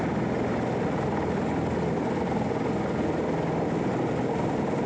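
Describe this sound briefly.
CH-53E Super Stallion helicopter turning its rotors on deck with its turboshaft engines running: a steady, dense rotor rumble with a thin high turbine whine over it.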